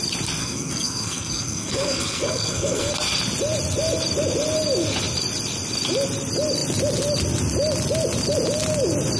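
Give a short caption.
Owl hooting faintly in two runs of short rising-and-falling hoots, each run ending in a longer falling note.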